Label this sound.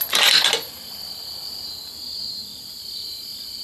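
rifle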